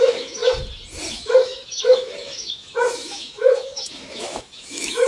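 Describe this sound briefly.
Small dog barking repeatedly, in quick runs of two or three barks with short pauses between.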